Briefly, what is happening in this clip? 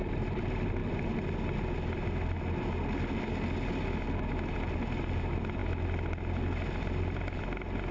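Harley-Davidson Sportster's air-cooled V-twin engine running at highway cruising speed, with heavy wind rush over the mounted microphone.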